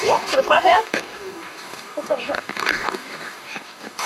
Mjølnerparken block 3, Copenhagen, Children at basket court
Copenhagen, Denmark, 20 March